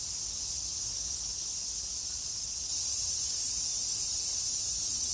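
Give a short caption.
Steady high outdoor insect drone.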